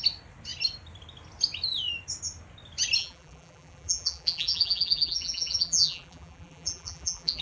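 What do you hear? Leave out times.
Caged finches singing.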